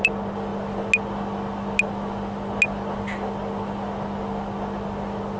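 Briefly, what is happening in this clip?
Top-loading washing machine running steadily on a 60° cotton wash, a constant hum.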